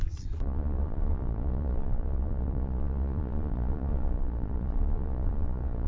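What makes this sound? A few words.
car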